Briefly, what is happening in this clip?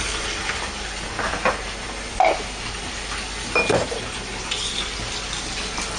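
Washing up at a stainless steel kitchen sink.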